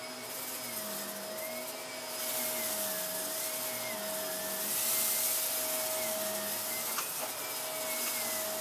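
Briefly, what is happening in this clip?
Shark Lift-Away upright vacuum cleaner running on shag carpet, with a steady motor whine and tones that waver up and down as it is pushed back and forth. Spells of brighter crackling hiss come and go as rice is sucked up.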